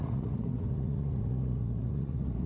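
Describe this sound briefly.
Kawasaki Ninja 1000SX's inline-four engine running at idle with a steady low hum.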